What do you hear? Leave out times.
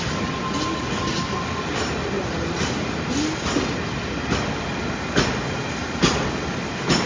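Empty flat wagons of a freight train rolling past at speed: a steady rumble.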